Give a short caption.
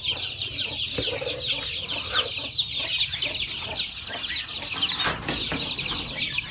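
A flock of young chicks peeping all at once: a dense, unbroken chorus of short, high, falling cheeps.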